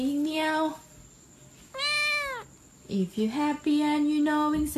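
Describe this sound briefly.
Scottish Fold cat meowing in a run of long, drawn-out calls.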